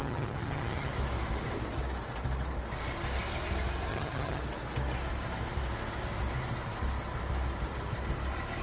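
MAN KAT 8x8 military truck's diesel engine running steadily under load at low speed as the truck crawls through a deep dirt ravine.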